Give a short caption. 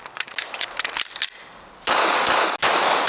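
Glock 19X 9mm pistol.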